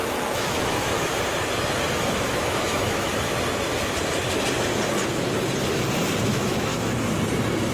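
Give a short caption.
Freight train of loaded fuel and gas tank wagons rolling past at speed.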